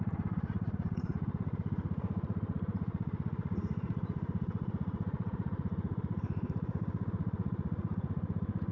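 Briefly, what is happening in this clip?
Craftsman LT4000 riding mower's engine running steadily at a constant speed.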